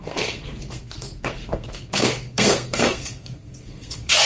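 Cardboard firework cake box being handled and set down on top of another box: a few short rustling scrapes, the loudest one near the end.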